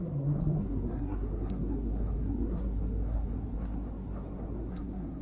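A car passing on the street, its low engine and tyre rumble swelling to a peak around the middle and then easing off.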